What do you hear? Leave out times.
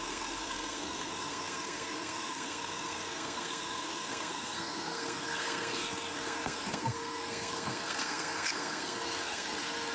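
A small electric motor-driven blower running steadily, giving a rushing hiss of air over a constant mid-pitched whine.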